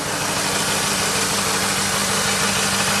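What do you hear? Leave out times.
Mercedes-Benz engine idling.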